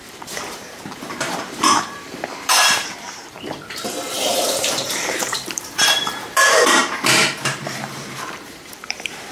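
Dishes and utensils being handled at a kitchen worktop: a few sharp clinks and knocks, with a stretch of softer clattering noise in between.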